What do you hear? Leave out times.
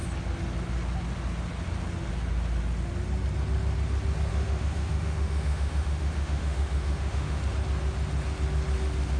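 Motorboat engine running steadily while towing a tube at speed.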